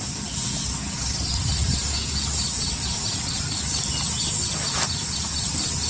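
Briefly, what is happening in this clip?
Outdoor ambience: insects buzzing steadily.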